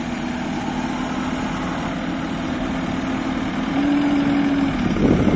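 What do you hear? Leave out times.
JCB 3CX backhoe loader's diesel engine idling steadily, its note dipping and rising a little as the backhoe arm's hydraulics work.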